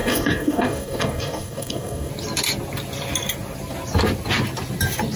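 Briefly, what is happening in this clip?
Scattered light clicks and knocks of ceramic and glass pour-over coffee gear being handled and set down on a wooden table.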